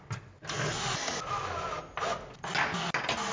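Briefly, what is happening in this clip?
Steel wrenches and pegboard hooks clinking and clicking as tools are hung on a pegboard: many quick, irregular metallic clicks, over a steady low hum.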